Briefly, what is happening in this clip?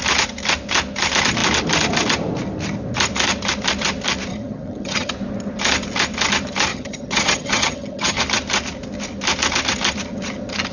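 Rapid typing on a keyboard: quick key clicks in irregular bursts with short pauses, over a steady low hum.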